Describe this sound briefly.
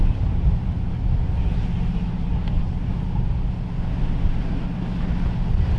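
Wind buffeting the microphone over the low drone of a large sportfishing boat's engines and the wash of waves as it runs past.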